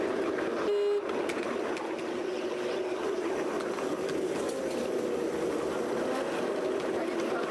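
5-inch gauge miniature locomotive running along the track: a steady rumble of wheels on rail with a whine that wavers in pitch. About half a second in, a short, loud, steady tone sounds for a fraction of a second.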